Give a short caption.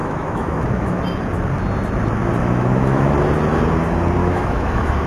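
Road traffic noise.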